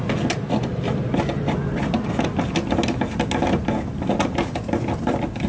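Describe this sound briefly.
Hand rivet-nut tool being worked to set a rivnut in the bus's sheet-metal side panel: a rapid, uneven run of small clicks and ticks.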